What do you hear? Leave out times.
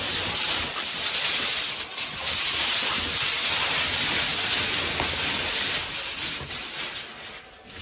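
Mylar emergency foil blanket crinkling as it is unfolded and spread out.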